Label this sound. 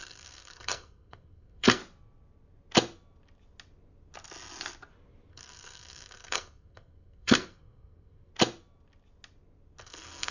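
camera shutter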